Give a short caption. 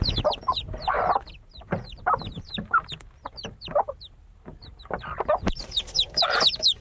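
A brood of chicks peeping continuously in rapid, high-pitched cheeps, with a hen clucking lower underneath.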